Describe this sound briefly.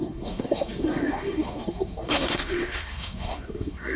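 Mukhi fancy pigeons cooing in a wire cage, a continuous run of low, rolling coos that rise and fall in pitch.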